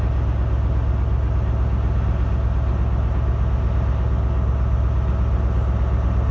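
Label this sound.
diesel locomotive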